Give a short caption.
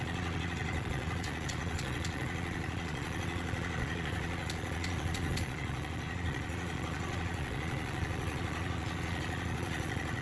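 An engine running steadily at idle, a constant drone throughout.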